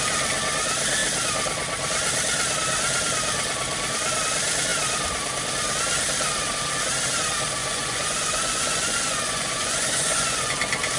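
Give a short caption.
Brass Hero's steam engine (aeolipile) spinning under steam.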